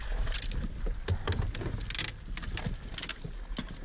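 Water splashing in short, irregular bursts as a netted musky thrashes beside the boat, over a steady low wind rumble on the microphone.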